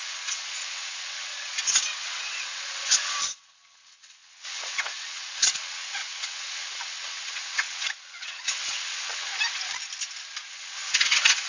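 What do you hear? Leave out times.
Scattered light clicks and clinks of metal seal-kit pieces being handled and set down, over a steady hiss.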